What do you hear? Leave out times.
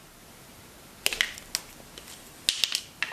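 Wire strippers snapping and clicking as they strip insulation off 22-gauge stranded hook-up wire.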